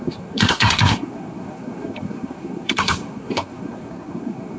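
Keys on a computer keyboard pressed in quick clicking flurries, entering a cover order on a trading platform: a run of about half a dozen clicks about half a second in, a few more near three seconds in, and one more shortly after.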